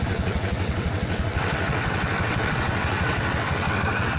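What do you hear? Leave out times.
1963 BMW R60/2's flat-twin engine idling with an even beat.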